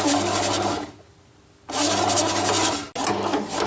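Bread machine kneading dough: the motor hums steadily while the paddle turns the dough in the pan with a rubbing, scraping noise. The sound breaks off for under a second about a second in, then carries on.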